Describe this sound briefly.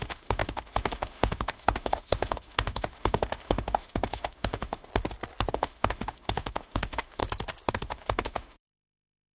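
Hoofbeats of a galloping hoofed animal.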